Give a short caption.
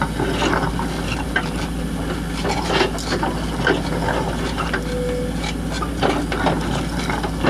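Cat 434E backhoe loader's diesel engine running steadily while its backhoe bucket digs into a pile of paving stones.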